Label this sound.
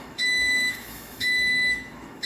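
garage door opener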